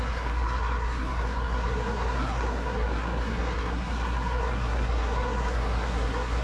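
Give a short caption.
Universal U650 tractor's four-cylinder diesel engine running steadily under load inside the cab while harvesting corn with a tractor-drawn Zmaj Zemun 223 corn picker. It is a constant deep engine drone with a steady whine on top.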